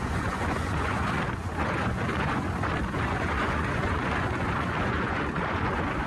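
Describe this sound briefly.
Steady wind noise rushing over the microphone of a phone on a moving motorcycle, with the bike's running and road noise underneath.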